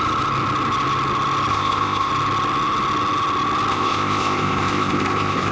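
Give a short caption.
Motorcycle engine running steadily while riding slowly along a narrow road, recorded very loud, with a constant high whine over the engine note and no change in speed.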